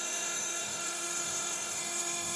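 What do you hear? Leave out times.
CNC spindle turning a 3.175 mm single-flute end mill at 16,000 rpm while it mills a profile in aluminium sheet at a 100 mm/min feed: a steady high whine of several held tones over a hiss of cutting.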